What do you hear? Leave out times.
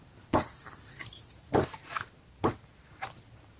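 Paper pages of a large hardcover picture book being turned by hand.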